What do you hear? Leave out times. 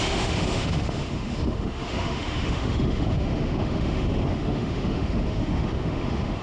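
ANA Boeing 767-300ER jet airliner passing low overhead on landing approach, its twin General Electric CF6 turbofans running at approach power.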